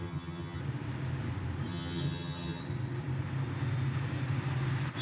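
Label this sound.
spatula scraping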